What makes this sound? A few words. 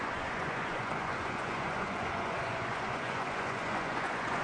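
audience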